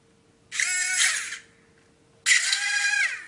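Small electric rotor motor of a toy RC helicopter whining in two bursts about a second long, each quickly rising in pitch as it spins up, holding, then falling away as the throttle is cut.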